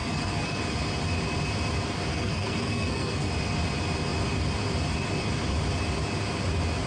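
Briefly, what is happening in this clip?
Airbus A320 full flight simulator reproducing jet engines at takeoff thrust with runway rumble during the takeoff roll: a steady noise over a low rumble, with a thin high whine held level.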